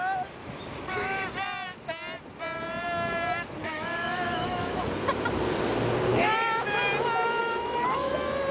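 Blue plastic kazoo hummed through, playing a tune in buzzy held and sliding notes. The tune breaks off for about a second just past halfway, then picks up again.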